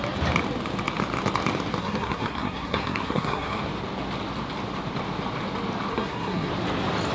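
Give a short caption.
City street traffic noise, steady throughout.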